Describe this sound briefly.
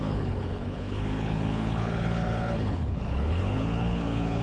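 Can-Am Outlander ATV engine revving hard through deep snow, its pitch rising and falling in several surges.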